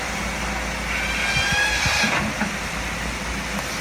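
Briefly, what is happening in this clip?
Volvo crawler excavator's diesel engine running steadily.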